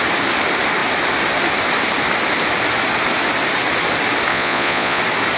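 Rain falling steadily in a storm, an even hiss that does not change.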